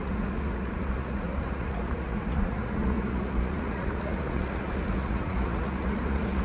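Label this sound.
truck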